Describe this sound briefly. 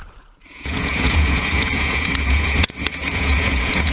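Bell Boeing V-22 Osprey tiltrotor's proprotors and engines, a loud steady din with a deep rumble and a steady high note.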